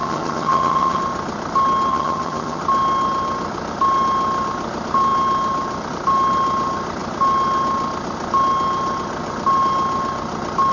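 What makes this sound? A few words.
level crossing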